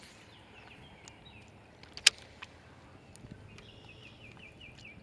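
Wind buffeting on a lakeshore, with one sharp click about two seconds in and a quick run of short, high, falling chirps from a bird near the end.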